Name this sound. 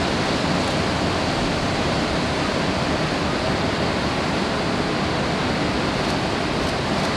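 ocean waves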